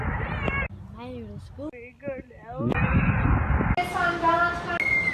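Voices, among them short, high, wavering calls in a quieter stretch in the middle, set between two spells of steady background noise.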